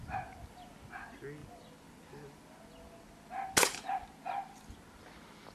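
A single sharp crack of a .177 pellet air rifle being fired, about two-thirds of the way through, with faint low voices before and just after it.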